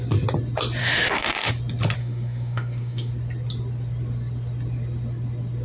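Hard plastic toy parts clicking and clattering against a plastic container: a few sharp clicks and a brief rattle in the first two seconds, then only faint ticks over a low steady hum.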